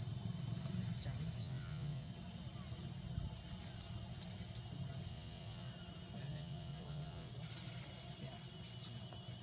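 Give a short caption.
Insects trilling steadily in the trees: one continuous high-pitched whine, with a softer pulsing trill a little lower, over a low background rumble.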